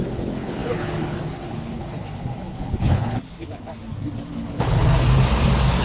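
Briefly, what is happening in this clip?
Toyota forklift's engine running as it carries and moves a heavy log slab, with people's voices in the background.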